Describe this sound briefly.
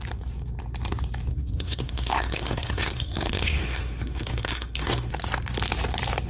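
A foil Digimon Card Game booster pack torn open by hand, the wrapper crinkling and tearing in a long run of crackles.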